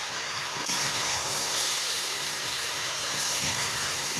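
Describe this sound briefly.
Chicken tenderloins and sliced mushrooms sizzling in a stainless steel pot, with a utensil stirring and clinking against the pot in several short bursts.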